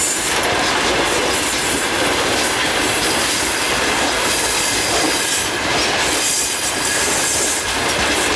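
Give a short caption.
Freight train of open gondola and covered hopper wagons rolling past close by: a steady, loud rolling and rattling of steel wheels on rail, with scattered wheel clacks and a thin, high wheel squeal at times.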